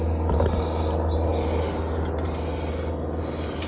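Steady low rumble of outdoor background noise, with a few faint clicks and rustles of lemon-tree branches being handled and faint bird chirps.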